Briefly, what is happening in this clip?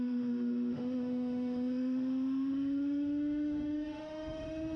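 Sport motorcycle engine heard from the rider's seat at high revs, its note rising and falling with the throttle.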